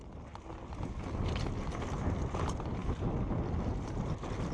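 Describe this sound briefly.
Mountain bike clattering and rattling continuously down a rocky dirt trail, with rumbling tyre noise, picked up through a handlebar-mounted camera.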